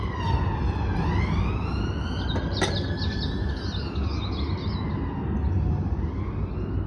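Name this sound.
siren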